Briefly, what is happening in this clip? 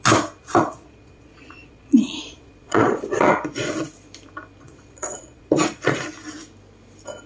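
Kitchen knife cutting on a wooden cutting board: scattered single cuts through shallot and chilli.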